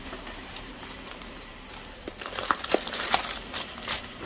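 Cardboard box flaps being pulled open and clear plastic packets being handled, giving light rustling and a run of short crackles and clicks in the second half.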